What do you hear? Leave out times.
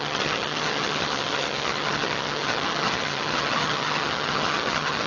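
Steady hiss and rumble of a steam train running at close range, as a Shay geared steam locomotive draws alongside on the next track.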